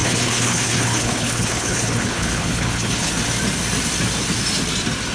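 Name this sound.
freight train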